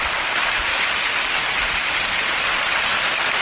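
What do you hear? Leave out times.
Heavy rain pouring down steadily: a dense, even hiss that swells slightly and eases again.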